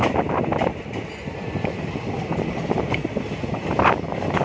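Passenger train coaches running along the track, heard from inside a moving coach: a steady rumble with irregular wheel clatter and sharp knocks over the rails, the loudest knock about four seconds in.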